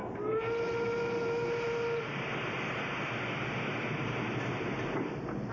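A single long horn-like note, rising slightly as it starts and held steady for under two seconds, over a steady rushing noise that carries on after it.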